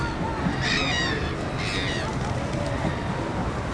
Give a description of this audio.
This is a recording of the harbour located in Valdivia. I used Sennheiser MS microphones (MKH8050 MKH30) and a Sound Devices 633.